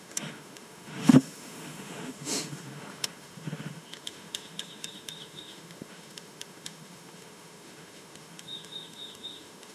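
A rod and spinning reel being handled: a thump about a second in, a few softer knocks, then scattered light clicks from the reel. A bird chirps in two quick runs of four or five high notes.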